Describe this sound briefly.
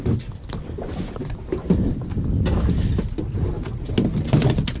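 Wind buffeting the microphone on a small boat, with irregular knocks, rustles and fabric rubbing against the camera as a freshly caught whiting is handled.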